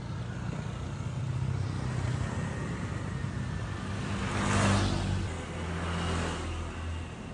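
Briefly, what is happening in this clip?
Street traffic noise.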